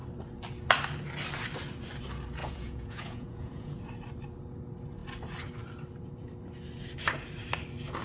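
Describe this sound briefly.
A hardcover picture book being handled and its pages turned: paper rubbing and rustling, with a few sharp taps and clicks, over a faint steady hum.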